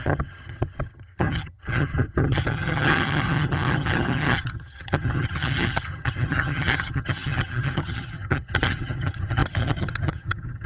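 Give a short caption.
Wind rumbling over a ski-mounted action camera's microphone and skis scraping and chattering over snow at speed, with many sharp crackles.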